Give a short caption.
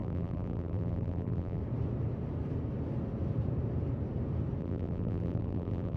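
A car driving at motorway speed, heard from inside the cabin.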